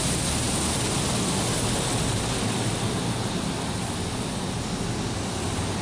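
Go-karts running on an indoor track, heard as a steady rushing wash of engine noise echoing off the concrete of an enclosed parking garage, slowly fading.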